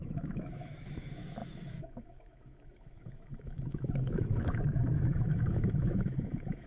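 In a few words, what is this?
scuba regulator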